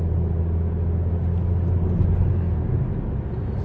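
Car cabin noise: a steady low engine and road drone heard from inside the car, its deepest hum easing off a little after two seconds in.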